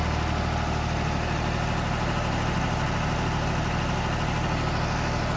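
Air-cooled Deutz diesel engine of a 30 kVA generator set running steadily at constant governed speed, just after starting. It is an even, loud engine drone with no change in speed.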